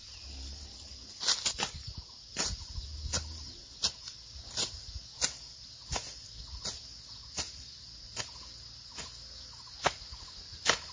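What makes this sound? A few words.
knocking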